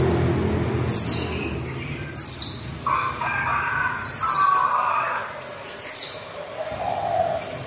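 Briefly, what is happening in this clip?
Female white-eye calling in quick runs of short, high, down-slurred chirps, repeated over and over.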